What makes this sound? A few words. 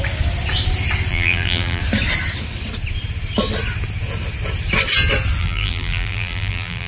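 spatula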